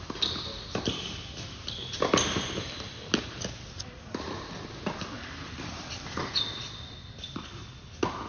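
Tennis singles rally on an indoor hard court: sharp knocks of racquets hitting the ball and of the ball bouncing, coming irregularly about every half second to a second. Short high squeaks of players' shoes on the court fall between the hits, and everything echoes in the large hall.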